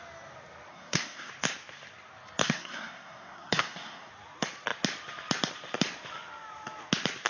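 Display fireworks going off in an irregular series of more than a dozen sharp bangs, starting about a second in and coming faster and closer together near the end.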